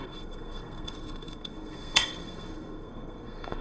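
Small screwdriver driving a tiny screw into a plastic model axle housing: faint scratching and light handling clicks, with one sharp click about two seconds in.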